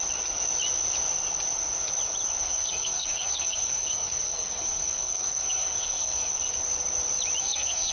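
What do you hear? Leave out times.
Insects, likely crickets, chirring in a steady high-pitched drone.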